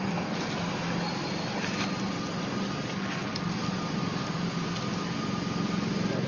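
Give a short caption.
A steady low motor drone, with a few faint clicks scattered through it.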